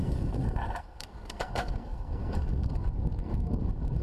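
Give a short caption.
Wind rushing over the microphone with a low rumble as a mountain bike rolls downhill.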